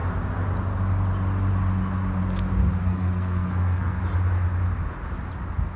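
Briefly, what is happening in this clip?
Small birds chirping over and over.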